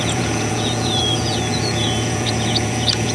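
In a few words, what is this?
birds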